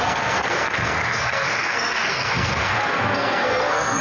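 Basketball bouncing on a gym floor during a game, with short high squeaks over a steady noisy din in the hall.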